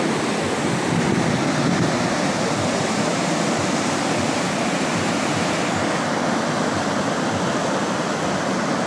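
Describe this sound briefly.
Steady rushing of churning, foaming water in a ship's wake.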